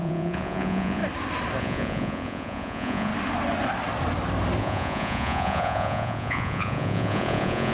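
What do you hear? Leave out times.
Rally cars' engines revving hard, pitch climbing and dropping again and again through gear changes and lifts.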